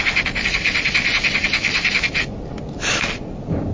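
Rapid back-and-forth scuffing of a nickel-plated aluminium bus bar by hand, abrading its passivated surface so solder can take. The scuffing stops about two and a half seconds in, and a short single scrape follows near the end.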